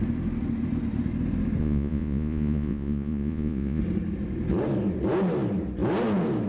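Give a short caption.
2005 Suzuki Hayabusa's inline-four engine idling through an aftermarket Brock's exhaust.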